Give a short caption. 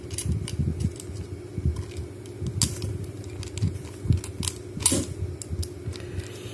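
Irregular small metal clicks and taps from handling an open dial combination padlock with a thin metal pick, over low rubbing and handling noise.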